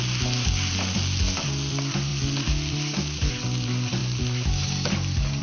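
Spinach and trahana sizzling steadily in a hot frying pan while a wooden spatula stirs through it, with scattered light knocks and scrapes of the spatula against the pan.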